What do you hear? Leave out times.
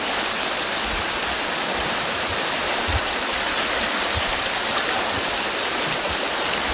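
Flash floodwater rushing fast down a narrow stream channel: a steady, unbroken rush of churning water.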